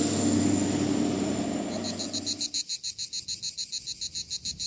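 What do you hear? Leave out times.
A diesel TER passenger train passing with a steady engine drone.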